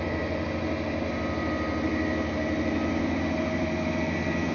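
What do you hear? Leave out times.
Dewulf Enduro self-propelled potato harvester running while lifting potatoes: a steady engine and machinery drone with a high whine, slowly growing louder as the machine comes closer.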